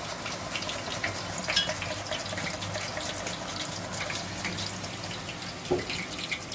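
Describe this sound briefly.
Green plantain slices deep-frying in a pot of hot oil.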